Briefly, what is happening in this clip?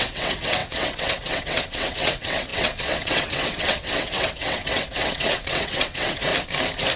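A person breathing hard and fast into hands held over the nose and mouth, an even rasping rhythm that runs on without pause.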